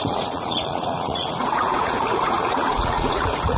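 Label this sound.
stream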